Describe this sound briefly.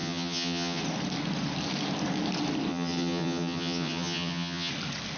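River water running steadily close by, with many small splashes and drips.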